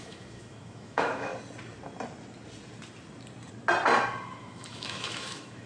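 Aluminium cake pan clanking as it is set down on a hard surface, twice; the second knock is louder and rings briefly. A soft rustle follows.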